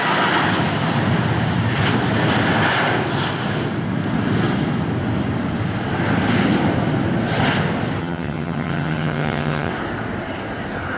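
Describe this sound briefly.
Airbus A320's twin jet engines at takeoff thrust during the takeoff roll.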